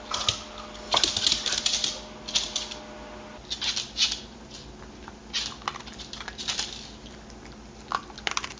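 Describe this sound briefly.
Dog eating dry kibble from a bowl on a hard floor: rapid, irregular clicking and clattering of kibble against the bowl and floor, with chewing.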